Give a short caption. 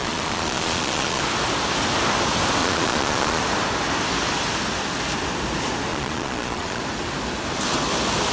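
Surf breaking and washing up a sandy beach.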